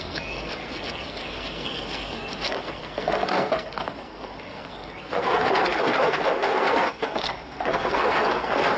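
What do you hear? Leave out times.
Outdoor ambience with faint bird chirps.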